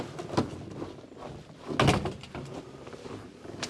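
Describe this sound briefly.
A metal patio table being moved on a wooden deck.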